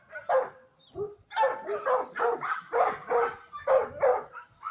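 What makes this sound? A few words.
dog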